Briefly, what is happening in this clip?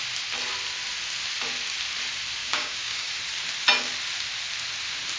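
Diced liver, tomato and spices sizzling in mustard oil on a flat tawa griddle, a steady frying hiss.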